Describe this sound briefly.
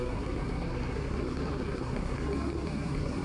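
TVS Apache RR 310's single-cylinder engine running at a steady, low-gear throttle as the motorcycle wades through flood water.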